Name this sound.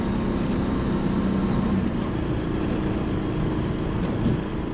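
motorcycle engine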